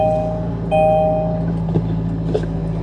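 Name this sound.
car chime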